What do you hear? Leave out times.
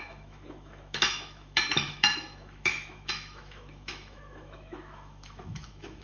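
A metal spoon clinking and scraping in a glass jar of chili dipping sauce.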